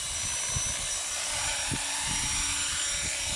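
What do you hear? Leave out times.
Thunder Tiger Innovator MD-530 radio-controlled model helicopter flying low: a high-pitched whine from its motor and rotors that slowly rises and falls in pitch as the rotor speed changes. Irregular low buffeting of wind on the microphone runs underneath.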